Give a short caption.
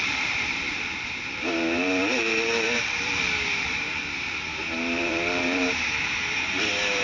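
Enduro dirt bike engine heard onboard, its pitch rising and falling as the throttle is worked over the trail, over a steady hiss.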